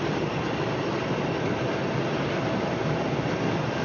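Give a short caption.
Jet airliner engines running steadily.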